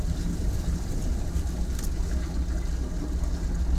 Kimbartiškė, Lithuania. at small dam
some small dam. omni mics placed on the waterline...deep lows comes from the road.
Utenos apskritis, Lietuva